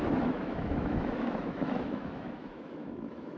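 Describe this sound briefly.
Wind rushing over a snowboarder's action-camera microphone, mixed with the board hissing over packed snow.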